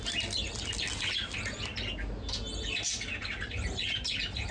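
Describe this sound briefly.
Foil wrapper of a chocolate-coated wafer bar crinkling and tearing as it is unwrapped.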